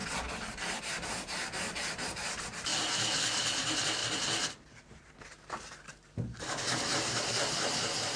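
Coarse sandpaper rubbed by hand over a carbon/Kevlar composite kayak hull in quick back-and-forth strokes, keying the surface so a repair patch will bond. The rasping breaks off for about two seconds in the middle, then starts again.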